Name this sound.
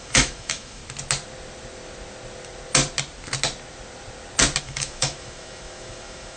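cassette recorder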